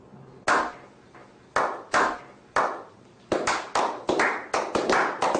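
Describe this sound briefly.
A slow clap by a small group of men.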